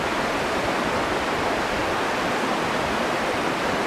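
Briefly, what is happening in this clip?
Steady rush of creek water pouring over a small rocky drop: an even, unbroken whitewater noise.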